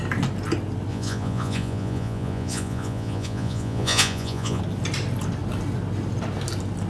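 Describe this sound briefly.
Metal fork clicking and scraping on a ceramic dinner plate while steak is eaten, with chewing between.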